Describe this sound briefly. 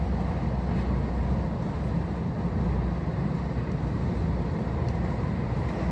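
Steady rumble of a TGV high-speed train running along the line, heard from inside a passenger car.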